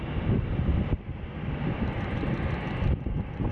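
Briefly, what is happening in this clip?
Jet airliner engines at taxi idle: a steady rumble and hiss of airport apron noise, with wind buffeting the microphone.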